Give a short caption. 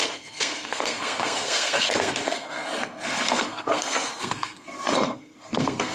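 Cardboard shipping box being unpacked by hand: packing tape and paper labels being torn and crinkled, with irregular rustling and crackling of cardboard and paper.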